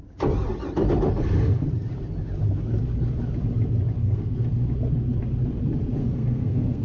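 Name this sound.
boat engine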